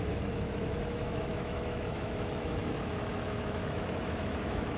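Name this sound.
truck engine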